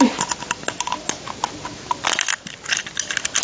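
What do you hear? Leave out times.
Lego bricks clicking and knocking as a brick-built padlock is handled and its casing pulled apart to expose the mechanism: a string of irregular clicks.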